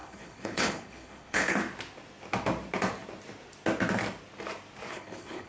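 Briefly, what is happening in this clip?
Hands twisting the screw cap of a large plastic canister and gripping its body.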